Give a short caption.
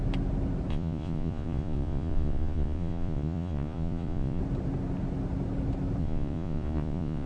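Steady low hum of an Infiniti G37 running, heard inside the cabin, with a few faint sharp clicks scattered through it as buttons on an LED light remote are pressed.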